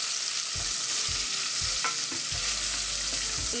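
Sliced onions, chili pepper and a stock cube sizzling in hot oil in a stainless steel pot, stirred with a wooden spoon. The frying makes a steady hiss under a few soft knocks of the spoon.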